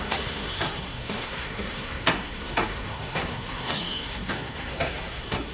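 Light, sharp clicks, about two a second, over a steady low hum and a steady high hiss.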